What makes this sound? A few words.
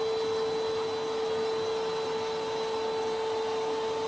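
vacuum cleaner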